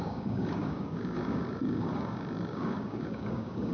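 Hoofbeats of a horse cantering on the sand footing of an indoor arena, dull low thuds in a steady rhythm.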